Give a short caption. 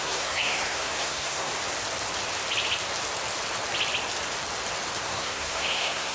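Steady rain falling, an even hiss.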